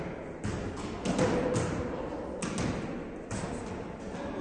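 Volleyballs being hit by hands and forearms in passing and setting: several sharp slaps at irregular intervals, about one a second, echoing in a large gym hall.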